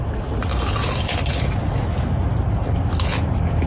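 Close-up eating sounds: a bite into a fried, potato-cube-coated Korean corn dog, then chewing, with scattered crisp crunches and a couple of sharper crackles about a second in and near the end. A low steady hum runs underneath.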